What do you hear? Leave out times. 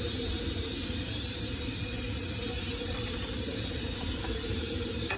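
Steady low rumble of background street noise.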